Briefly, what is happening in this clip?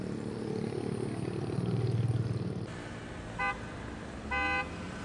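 Road traffic: engines running and vehicles passing.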